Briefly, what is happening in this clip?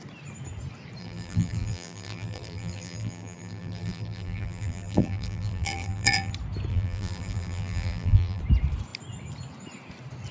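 Wind buffeting the microphone in uneven low gusts.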